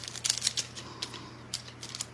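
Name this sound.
craft supplies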